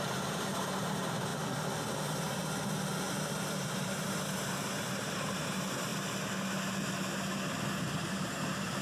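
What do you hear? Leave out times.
Crawler dozer's diesel engine running steadily while its backup alarm beeps evenly as it reverses.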